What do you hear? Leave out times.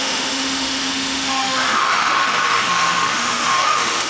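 Steady whirring hum of running workshop machinery with a constant low tone.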